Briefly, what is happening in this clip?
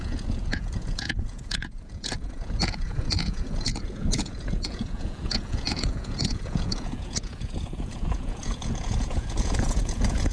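Bicycle ridden fast over a rough gravel track: wind rumble on the microphone with the bike rattling and gravel ticking under the tyres.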